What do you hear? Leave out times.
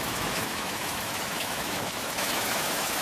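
Hail and rain pelting a wooden deck and a metal barbecue grill: a loud, dense, steady clatter and hiss.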